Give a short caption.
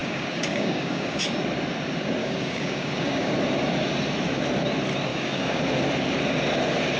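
Rolls-Royce Trent 7000 turbofans of an Airbus A330-900neo running at taxi power, a steady jet hum growing gradually louder as the airliner rolls closer.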